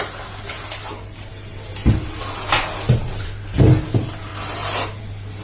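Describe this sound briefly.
Steel plastering trowel working wet base-coat plaster on a wall.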